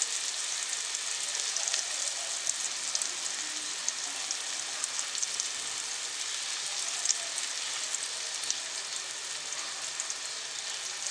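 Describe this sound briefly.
Hot oil sizzling in a shallow pan, a steady hiss with scattered small crackles, as rice-flour-coated silver bar fish (karli) pieces shallow-fry with garlic cloves.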